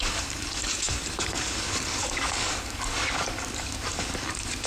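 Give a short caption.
Tap water running and trickling into a sink while hands are scrubbed, with a few scattered sharp knocks.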